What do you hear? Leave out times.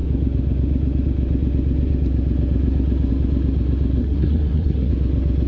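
Triumph Scrambler 900's parallel-twin engine, breathing through an aftermarket Zard exhaust, running steadily at low revs, mostly at idle.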